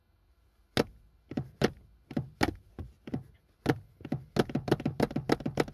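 Sneaker sole and car accelerator pedal knocking as the pedal is pumped. The knocks are sharp and separate, sparse at first, then quicken to about four a second near the end.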